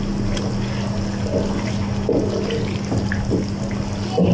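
Wooden spatula stirring fried boiled eggs through thick, oily masala in a nonstick pan: soft wet scrapes and a few knocks, the loudest near the end, over a steady low hum.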